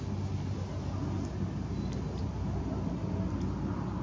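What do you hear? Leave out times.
Steady background noise with a low hum and indistinct voices, with a few faint ticks.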